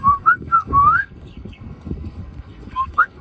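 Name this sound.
whistling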